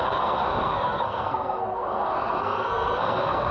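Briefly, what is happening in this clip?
Feiyue FY03 Eagle-3 1/12 4WD RC truck's electric motor and gears whining as heard from the truck itself, the pitch rising each time it speeds up, several times over, with tyre hiss on wet paving. The sound breaks off abruptly a few times.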